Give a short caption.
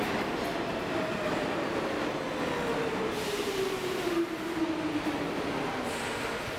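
New York City subway train entering an underground station and braking to a stop: a steady rumble of wheels on rails, with a whine that falls in pitch as the train slows.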